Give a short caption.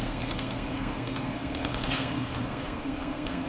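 Computer keyboard clicking in short, irregular clusters of quick keystrokes, over a steady low hum.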